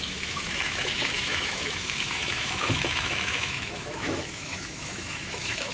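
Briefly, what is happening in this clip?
Water running from a garden hose and splashing into a plastic basin among plants.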